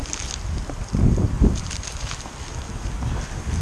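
Wind buffeting the camera microphone, a low uneven rumble that swells about a second in, with faint rustling.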